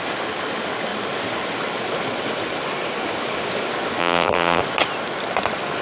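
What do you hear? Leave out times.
Steady rush of shallow stream water.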